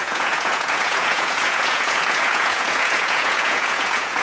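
An audience applauding, building up and then easing off near the end.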